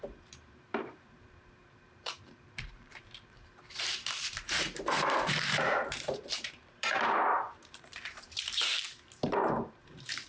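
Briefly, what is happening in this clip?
Crisp green leaves and stalks being snapped and torn off a head of cauliflower by hand.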